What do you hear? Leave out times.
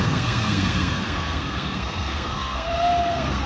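Land Rover Freelander 1 engine revving up and down as it drives through deep muddy ruts, with tyres churning and splashing through mud and water.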